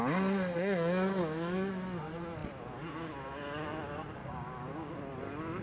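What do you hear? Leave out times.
Motocross bike engine revving up and down as it pulls away up the track.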